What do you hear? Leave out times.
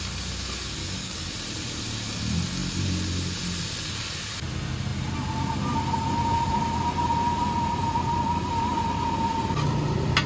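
Rice noodles for pad thai being stir-fried in hot oil in a wide, shallow street-food pan: steady sizzling and stirring, with a low rumble underneath.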